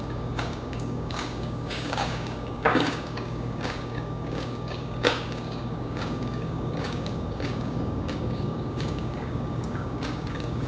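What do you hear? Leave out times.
Close-miked chewing of fried pork, chicken and rice, with scattered short, sharp crunches and clicks over a steady low background hum.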